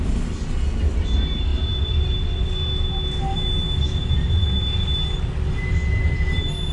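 Tram running, heard from inside the car: a steady low rumble of the running gear with a thin, steady high-pitched squeal that starts about half a second in, drops out briefly and comes back near the end.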